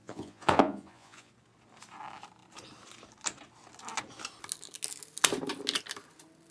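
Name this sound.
heat gun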